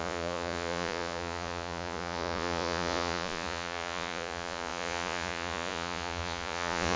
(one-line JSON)
{"title": "橋仔漁村, Beigan Township - the waves", "date": "2014-10-13 17:04:00", "description": "Sound wave, Small fishing port\nZoom H6 +Rode NT4", "latitude": "26.24", "longitude": "119.99", "altitude": "14", "timezone": "Asia/Shanghai"}